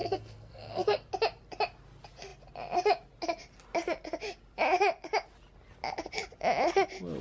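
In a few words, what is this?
baby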